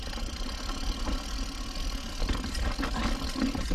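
Mountain bike rolling down a rough, rocky trail: a steady low rumble with scattered clicks and rattles of the bike over the ground.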